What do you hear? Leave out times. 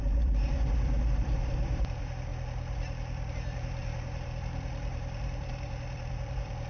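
Light single-engine airplane's piston engine running steadily at low power, a low drone heard inside the cabin. It swells briefly.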